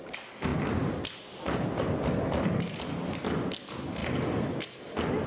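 Step team stepping: sharp foot stomps on the stage floor and hand claps in a quick, uneven rhythm, several strikes a second.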